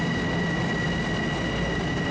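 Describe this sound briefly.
Metro-North commuter train running past, with the rumble of the cars on the rails under a high whine of electric traction gear.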